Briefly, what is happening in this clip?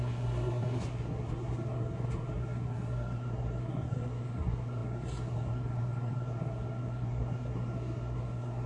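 Evaporator fan motor in a refrigerated produce display case running, a steady low hum with a faint steady high whine above it.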